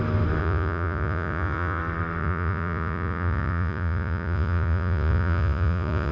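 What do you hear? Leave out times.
Motorcycle engine running under way, its pitch rising and falling with the throttle.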